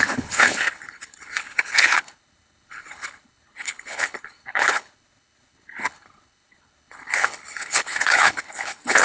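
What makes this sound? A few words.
plastic packaging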